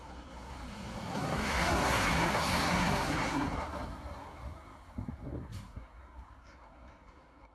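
A diesel multiple-unit passenger train passing close by at speed: its engine and wheel noise swell to a loud peak about one and a half seconds in, drop in pitch as it goes past, and fade away, followed by a few sharp knocks from the wheels on the track.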